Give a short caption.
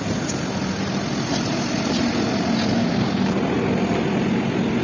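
Indian Railways LHB passenger coaches rolling slowly past along a platform: a steady low rumble of wheels on rail, with a few sharp clicks as wheels cross rail joints.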